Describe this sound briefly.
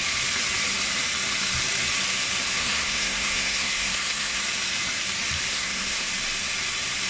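Chopped red onion sizzling as it fries in a nonstick pot.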